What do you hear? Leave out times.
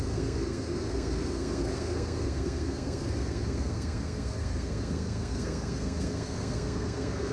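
Wakesurf boat running steadily under way, with a constant low engine rumble.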